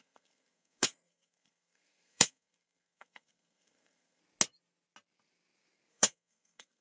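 Hand hammer striking iron held in tongs on a steel-block anvil during forging: five heavy blows at an unhurried, uneven pace, a few followed by a lighter tap, some leaving a brief high ring.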